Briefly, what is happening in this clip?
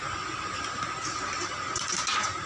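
Scattered clicks and light knocks of a thin steel knife blade and its sheath being handled and fitted together by hand.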